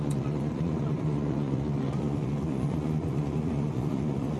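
Steady low rumble of a jet airliner's cabin in flight: engine and rushing-air noise heard from a window seat, even and unbroken.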